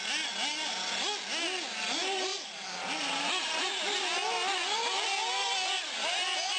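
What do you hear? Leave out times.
Small two-stroke glow (nitro) engines of 1/8-scale R/C short course trucks and buggies revving up and down in quick rising-and-falling whines as they lift off and accelerate through the turns.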